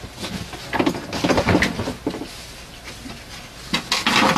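Foam packing peanuts and a wooden pallet being handled by hand: short rustling and scraping, in two spells, about a second in and again near the end.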